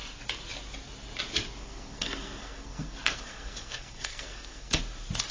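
Scattered faint clicks and light taps of baseball cards being handled, shuffled and set down, with a slightly louder tap near the end.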